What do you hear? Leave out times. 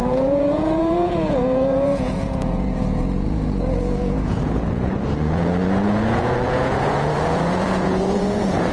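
Racing motorcycle engine heard from an onboard camera, accelerating hard from a standing start.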